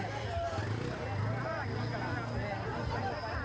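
Crowd hubbub: many people talking at once, with a steady low hum underneath that swells in the middle.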